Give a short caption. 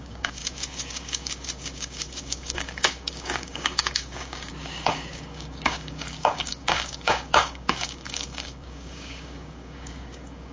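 Food preparation at a wooden cutting board.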